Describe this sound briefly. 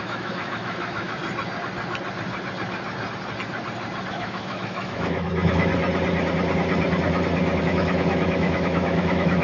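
Large band sawmill running, its blade sawing lengthwise through a big trembesi (rain tree) log.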